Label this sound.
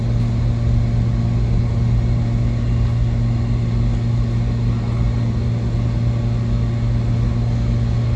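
subway train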